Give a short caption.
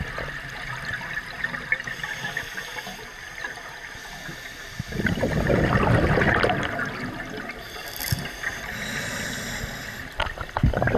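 Heard underwater.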